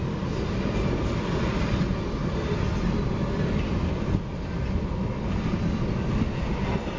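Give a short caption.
Double-stack intermodal freight cars rolling past at speed: a steady loud rumble with wheels clicking over the rail joints.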